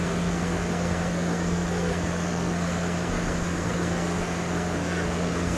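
Steady machine hum: a constant low tone over an even hiss, unchanging throughout.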